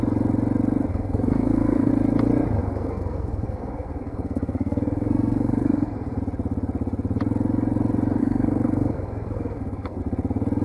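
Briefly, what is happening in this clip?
Yamaha TTR230 trail bike's single-cylinder four-stroke engine running under load while riding.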